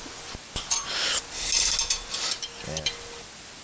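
A wrench turning a bolt threaded into a brake rotor, with metal clicks and scraping as the bolt presses against the hub to push the rotor off.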